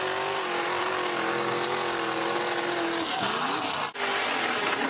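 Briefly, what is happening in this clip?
Mud bog truck's engine revving hard as it churns through a mud pit, the pitch climbing and dropping several times as the throttle is worked.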